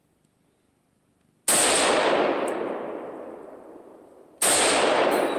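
Two rifle shots about three seconds apart, each sudden and loud and followed by a long echo that dies away slowly.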